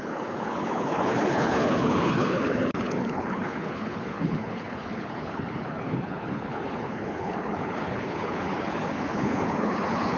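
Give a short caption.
Road traffic: cars passing on the road alongside, the sound swelling and fading as each one goes by.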